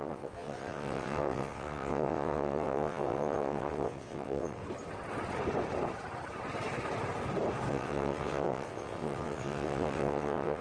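Motorcycle riding slowly along a dirt lane: wind buffeting the microphone over the running bike, a steady rushing noise that swells and dips.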